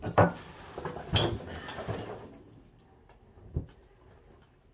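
Metal clanks and rattling from an engine stand as a BMW M54 engine is turned on it. There are two sharp, ringing clanks about half a second and a second in, then rattling, and a single dull knock about three and a half seconds in.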